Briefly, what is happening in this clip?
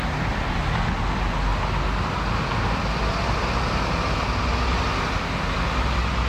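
Caterpillar hydraulic excavator's diesel engine running steadily with a deep low rumble that swells at times as the machine works.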